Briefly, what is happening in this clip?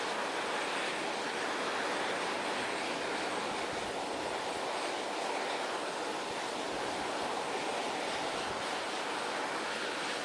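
Model (RC) jet turbine engine running steadily on a test stand: a loud, even rush of exhaust noise with a faint thin high whine.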